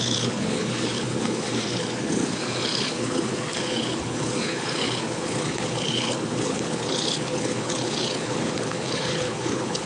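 Domestic tabby cat purring faintly close to the microphone, the purr swelling and easing about once or twice a second with its breathing. A single faint click about five and a half seconds in.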